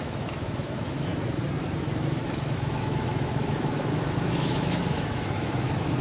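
Road traffic: motor vehicles running by, a steady low rumble that swells slightly about a second in and holds.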